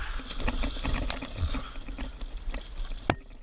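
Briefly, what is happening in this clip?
A hooked muskie thrashing and splashing at the side of a small aluminum jon boat, with irregular knocks and clatter against the metal hull.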